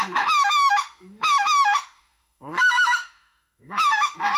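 RedBone 'Coyote' Delrin short-reed goose call blown by hand, run in four quick bursts of honks, each note breaking from a low tone up to a high one.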